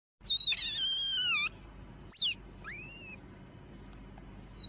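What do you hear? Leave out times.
Palm civet (musang) calling: a run of short, high, squeaky calls that arch and fall in pitch, coming in quick clusters.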